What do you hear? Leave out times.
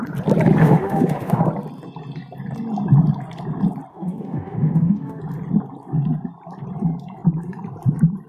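Underwater ambience.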